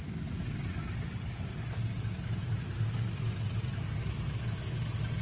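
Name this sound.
diesel locomotive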